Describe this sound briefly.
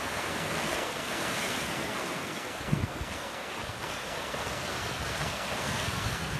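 Sea waves washing against a rocky shore.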